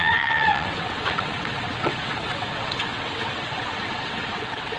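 The tail of a rooster's crow, a held call that falls away and stops under a second in. After it comes only faint steady background noise with a few soft clicks.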